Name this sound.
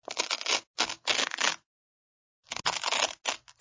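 velcro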